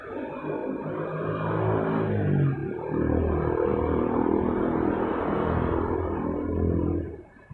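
A motor vehicle's engine running nearby. It grows louder over the first few seconds, holds steady, then falls away quickly near the end.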